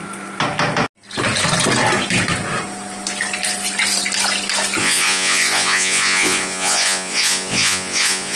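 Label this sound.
kitchen utensil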